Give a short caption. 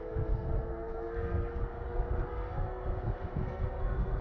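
Motorcycle engine pulling steadily, its pitch rising slowly as the bike gains speed, under heavy wind buffeting on the microphone.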